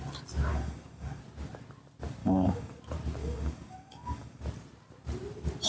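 A baby monkey's short calls, the clearest a brief pitched cry about two and a half seconds in, over soft knocks and rustling of handling close to the microphone.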